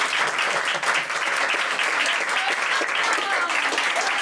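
Audience and cast applauding: steady, dense clapping from a small theatre crowd.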